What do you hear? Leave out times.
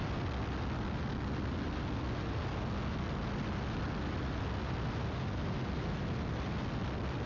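Beechcraft Bonanza B35's six-cylinder Continental engine and propeller running steadily in flight, a loud continuous drone mixed with rushing air.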